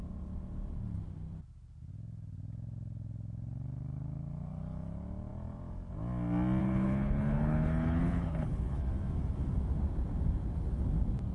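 Yamaha FZ-07's 689 cc parallel-twin, breathing through a DNA Stage 2 air filter, accelerating on the road. The revs climb steadily for a few seconds, then about halfway through comes a louder, harder pull that rises for a couple of seconds before settling into steady running with wind noise.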